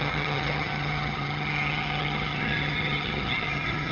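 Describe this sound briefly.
Outlaw racing lawnmower's engine heard onboard, revving up in rising sweeps and dropping back again and again as it laps the oval.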